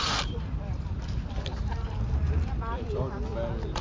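Ryobi cordless drill triggered briefly, a short burst of motor and gear noise at the start, then handling of the drill with a sharp click near the end.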